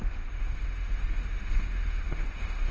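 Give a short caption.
Iveco Daily 4x4 truck crawling over a rocky off-road track: a steady low rumble of engine and tyres on stones, with wind buffeting the microphone.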